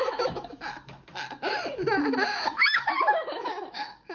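Young children laughing and giggling together.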